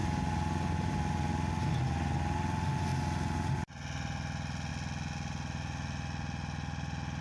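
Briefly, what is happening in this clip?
Pasquali 997 tractor's engine running steadily, driving an Agrimaster Yoyo flail mower.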